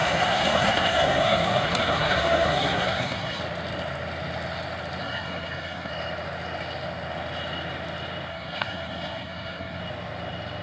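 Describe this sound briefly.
Allis-Chalmers 200's turbocharged six-cylinder diesel running steadily while pulling a tandem disk. It fades slowly as the tractor draws away.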